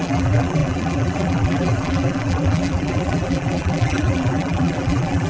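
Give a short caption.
Detroit People Mover car running on its elevated track with a steady rumble.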